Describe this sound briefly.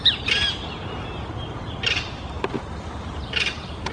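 Southern caracaras calling.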